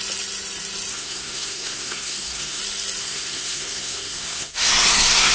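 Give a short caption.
Onion-tomato masala sizzling as it fries in hot oil in a kadhai: a steady frying hiss that changes level abruptly a couple of times.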